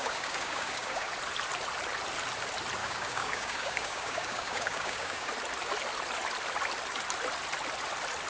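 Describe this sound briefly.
Gentle stream of water running steadily over rocks, an even, unbroken babble.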